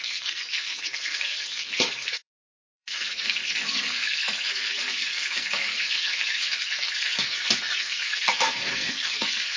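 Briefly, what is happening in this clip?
Thin potato slices frying in hot oil in a karahi.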